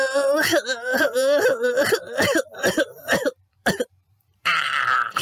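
A person's voice making comic nonsense noises: a held, wavering cry, then a run of short broken yelps, and a harsh, hoarse throaty burst near the end.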